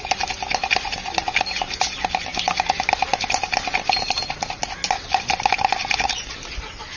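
A utensil beating a raw egg and fish oil in a small plastic cup: rapid, even tapping and clicking against the cup wall, several strokes a second, whipping the mix to a froth. The beating stops about six and a half seconds in.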